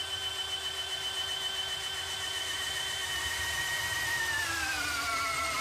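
DeWALT DCD999 FlexVolt Advantage cordless drill in low gear spinning against a brake dyno: a steady motor and gearbox whine that falls in pitch over the last couple of seconds as the brake loads it up and the drill slows toward its peak torque.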